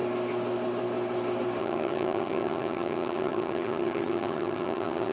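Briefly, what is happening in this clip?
GE GTW465 top-load washer spinning its stainless basket in the spin cycle, a belt-driven drive making a steady mechanical hum.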